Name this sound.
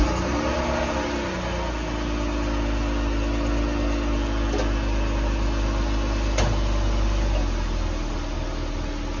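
car engine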